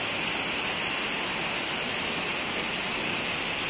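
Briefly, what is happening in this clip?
Steady rain falling, an even hiss with a few sharper drop taps here and there.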